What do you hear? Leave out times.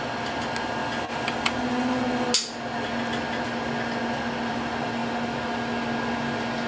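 Caulk gun squeezing out a bead of silicone, with a few sharp clicks of the trigger and plunger.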